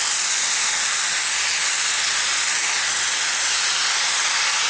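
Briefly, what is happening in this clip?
Diced, boiled forage-cactus pads (palma) sizzling and steaming in a pan of hot lard and fried seasonings as they are stirred with a wooden spoon, a steady frying hiss.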